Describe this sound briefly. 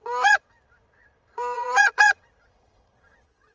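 Geese honking.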